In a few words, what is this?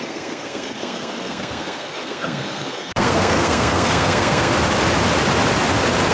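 waterfall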